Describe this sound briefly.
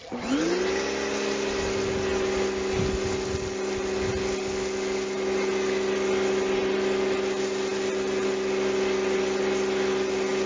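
Karcher K1700 Cube electric pressure washer spraying through a foam cannon. A sudden hiss of spray starts.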